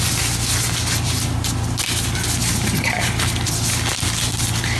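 Thin disposable plastic gloves rustling and crinkling as they are pulled onto the hands, with a few sharp clicks, over a steady low hum.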